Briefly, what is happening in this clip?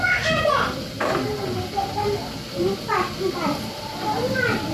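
Children's voices chattering and calling out, some high and squealing.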